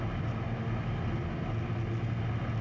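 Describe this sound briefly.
Tecnam P92 light aircraft's engine and propeller running steadily at high power through takeoff and climb, heard inside the cockpit.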